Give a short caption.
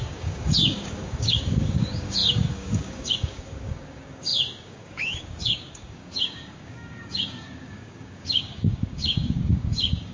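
Domestic canary calling.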